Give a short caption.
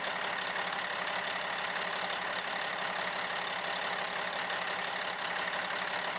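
Caterpillar C12 inline-six diesel engine of a Kenworth W900 idling steadily, heard close up with the hood tilted open.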